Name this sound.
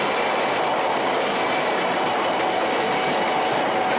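train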